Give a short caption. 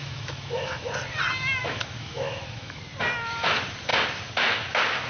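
Animal calls: a few short, wavering, meow-like cries.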